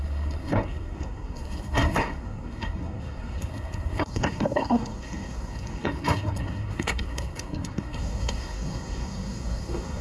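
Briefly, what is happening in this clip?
Kitchen knife knocking on a plastic cutting board as onion and tofu are cut: a scattered series of sharp single knocks, about eight, at irregular intervals.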